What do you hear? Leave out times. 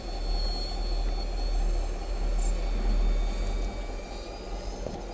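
Steady high electric whine of a 1:10 RC crawler's winch motor pulling the overturned truck back onto its wheels, over a low steady hum.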